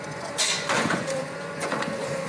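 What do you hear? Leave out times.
Tracked demolition excavator running, its engine and hydraulics giving a steady whine that dips in pitch now and then. Scattered metal clanks.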